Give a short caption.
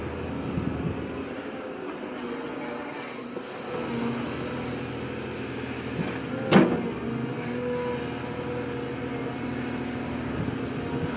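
Volvo EC240B crawler excavator's diesel engine running steadily under load while it digs and swings soil.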